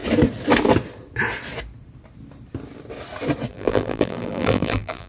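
Cardboard box rustling, scraping and knocking as a cat paws from inside it and a hand grabs and pokes at it, with a few sharp taps and a quieter stretch in the middle.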